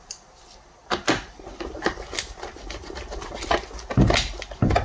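Handling noises on a metal workbench: scattered clicks and knocks as hands move a plastic electric chainsaw and pick up its power cord and plug, with a few heavier thumps near the end.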